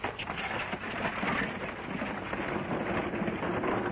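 A team of horses pulls a wagon away at speed: a dense clatter of hoofbeats and rattling wheels.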